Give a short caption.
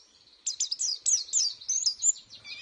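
White-eye (pleci) singing in bursts of rapid, high-pitched twittering chirps and trills with short pauses between phrases. A faint steady high tone runs underneath.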